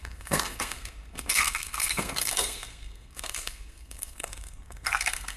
In first, water drops falling from a rooftop. After, walking in the abandoned factory, on broken glass and garbage everywhere. This abandoned place is completely trashed.
Montataire, France, 20 July 2018, 11:30